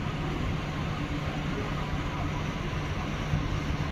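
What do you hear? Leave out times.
Scania fire appliance's diesel engine running steadily with a constant low hum.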